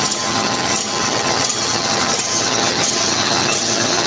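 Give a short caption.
PT 230 envelope glue and strip-applying machine running at speed: a steady motor hum under an even, repeating clatter of its feed and roller mechanism, one stroke per machine cycle.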